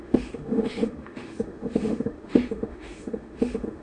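Keyless chuck of a 21V cordless drill being twisted by hand, giving irregular clicks and rubbing as a bit is fitted and the chuck is tightened. The drill motor is not running.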